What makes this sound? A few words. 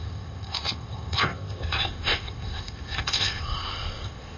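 hand tools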